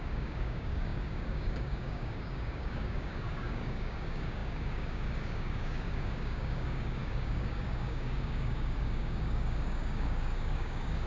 中山區中山里, Taipei City - Walking through the streets
Walking through the streets, Traffic Sound, Walking towards the north direction